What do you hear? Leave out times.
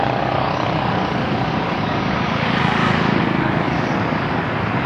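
Steady road traffic noise.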